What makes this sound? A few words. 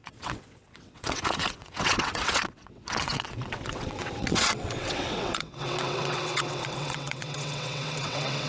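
hand tools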